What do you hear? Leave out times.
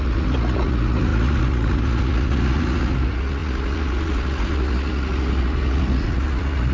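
Mecalac 12MX wheeled excavator's diesel engine running steadily under hydraulic load as the boom and bucket work.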